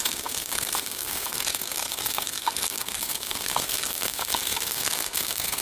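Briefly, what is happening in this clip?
Origami paper crinkling and rustling under the fingers as folded flaps are pressed and flipped down along existing creases, a steady run of small crackles.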